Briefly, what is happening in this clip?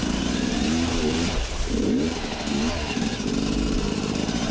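Sherco Six Days enduro motorcycle engine revving up and down as it is ridden through a shallow rocky stream, with water splashing from the wheels.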